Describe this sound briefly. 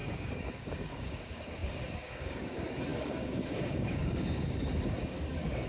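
Ethanol tank cars of a freight train rolling past at close range: a steady rumble of steel wheels on rail.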